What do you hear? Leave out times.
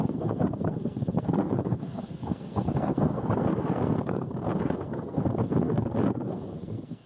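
Wind buffeting the microphone in uneven gusts.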